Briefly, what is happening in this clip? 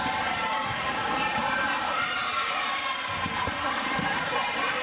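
Indoor volleyball play: the ball being struck and landing in repeated slaps and thuds on the hard court. Players and spectators call out and chatter over it throughout.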